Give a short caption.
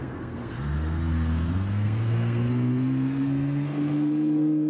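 Nissan GT-R R35's twin-turbo V6, tuned to about 700 hp and breathing through an Akrapovic exhaust, accelerating hard through the gears: the engine note climbs and drops sharply at each upshift, several times over, with slower falling stretches as the car lifts off and passes by.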